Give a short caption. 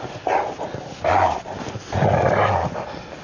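Great Danes play-wrestling in snow.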